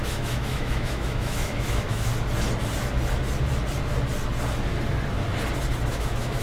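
Paper towel rubbed by fingertips back and forth over a painted, stencilled chair seat, a steady scrubbing of many short strokes: the paint is being distressed off the stencil pattern. A low steady hum lies underneath.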